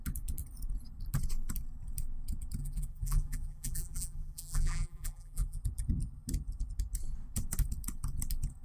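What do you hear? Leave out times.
Typing on a laptop keyboard: rapid, irregular key clicks.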